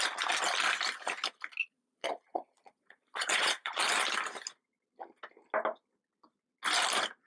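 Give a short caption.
Gypsum plaster powder tipped in several bursts from a paper sack into a plastic bucket of water, with crunching and rustling of the paper bag.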